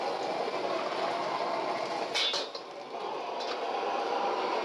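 Commercial gas wok burner running with a steady roar while a bamboo wok brush scrubs water around the hot wok. Two sharp knocks come about two and a half seconds in.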